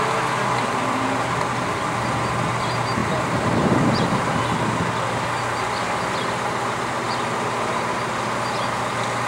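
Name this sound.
crane engine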